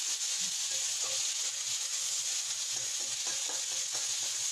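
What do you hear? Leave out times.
Garlic and dried red chilli paste sizzling in hot mustard oil in a wok, with a steady hiss.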